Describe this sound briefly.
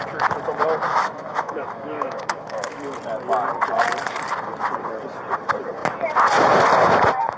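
Indistinct voices in the background, with knocks and clothing rustle against a body-worn camera as its wearer walks on asphalt.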